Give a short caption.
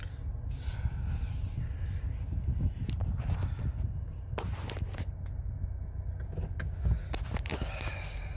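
Jeep Gladiator's gasoline V6 idling, heard from inside the cab as a steady low rumble.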